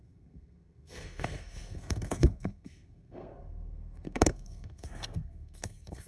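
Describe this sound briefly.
Panini paper stickers and a foil sticker packet handled by hand: irregular rustles and light taps as stickers are flicked through.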